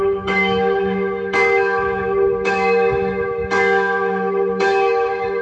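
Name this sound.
church bell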